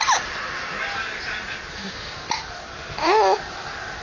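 Infant hiccuping: a quick pair of short sharp hiccups right at the start and a single sharp one about two and a half seconds in. A short, wavering voice follows a little later.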